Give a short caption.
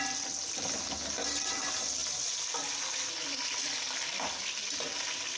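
Chicken pieces and sliced onions sizzling in hot oil in a large pot, with a metal spatula knocking and scraping against the pot now and then as they are stirred.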